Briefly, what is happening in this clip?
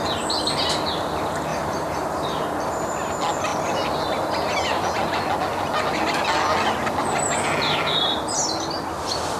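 Wild birds calling around open water: scattered short, high chirps and calls over a steady low background hum.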